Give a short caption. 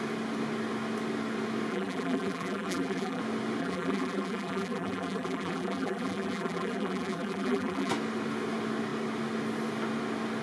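TIG welder arc burning steadily as filler rod is fed into a joint on a steel tube: a constant electrical buzz with a steady hum.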